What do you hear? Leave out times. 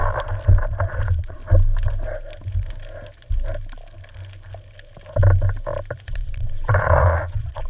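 Water noise heard underwater through a GoPro camera's waterproof housing.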